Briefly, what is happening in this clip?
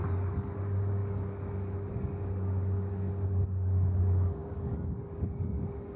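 Airport apron machinery running.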